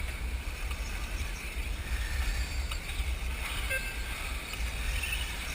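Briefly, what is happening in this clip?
Electric brushless 1/10 scale RC buggies racing on the track, a faint high motor whine with scattered clicks, under a steady low wind rumble on the microphone.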